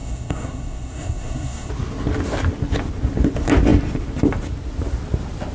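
Small wooden model-kit pieces clicking and tapping as they are handled and pushed into place, with one sharper click about three and a half seconds in.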